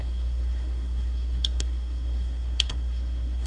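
Two sharp clicks of keys on a computer keyboard, about a second apart, with a few fainter ticks before them, over a faint steady low hum.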